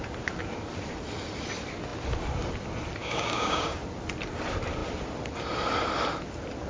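A person breathing hard close to the microphone, one breath about every two seconds, while working hand tools. A few faint clicks come from the tool as T15 Torx screws are broken loose by hand on a G2 manual locking hub.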